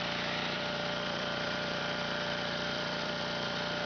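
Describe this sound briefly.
Small OHV gas engine driving a Harbor Freight #45416 generator head, running steadily during a load test.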